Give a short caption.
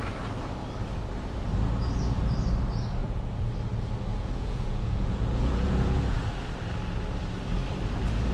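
Toyota Tundra pickup driving slowly along a dirt trail.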